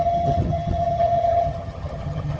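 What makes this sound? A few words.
miniature train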